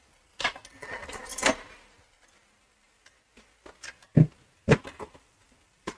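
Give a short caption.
Scattered light clicks and knocks of bike parts and tools being handled.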